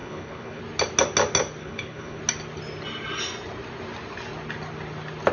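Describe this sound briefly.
Wire whisk beating an egg mixture in a bowl.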